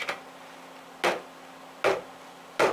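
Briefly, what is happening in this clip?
Stick blender's head knocking against the plastic bucket.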